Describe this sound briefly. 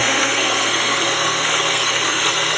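Countertop blender running, blending a runny spinach and flour batter.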